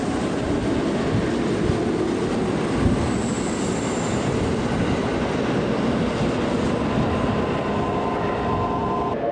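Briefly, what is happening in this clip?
Keikyu electric trains at a station: a train pulling out with rising whines from its traction motors as it gathers speed, over steady running and wheel noise.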